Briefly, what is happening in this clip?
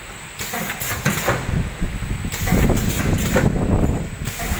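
A mooncake encrusting and forming machine running.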